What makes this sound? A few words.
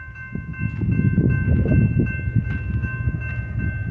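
train horn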